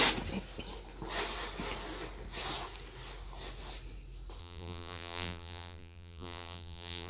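Fabric straps and clothing rustling and scraping as straps are passed under and wrapped around a person's legs to tie them together, in a few short noisy bursts, the loudest just under half a second in.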